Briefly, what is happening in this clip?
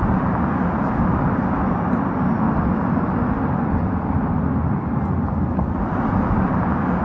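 Audi RS e-tron GT electric sedan driving on the road: steady tyre-on-road noise with a low hum and no combustion engine sound.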